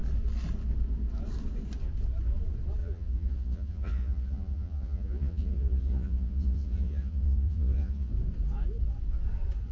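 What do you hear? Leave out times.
Steady low rumble of an ITX-MAUM electric train running, heard from inside the passenger cabin.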